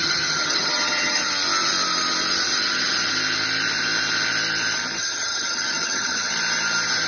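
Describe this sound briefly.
Electric grinder running at high speed, cutting into the steel shell of a small compressor.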